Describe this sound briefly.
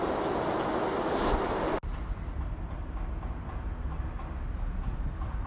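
A steady rushing outdoor noise.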